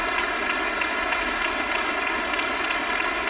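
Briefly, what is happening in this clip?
A concert-hall audience applauding.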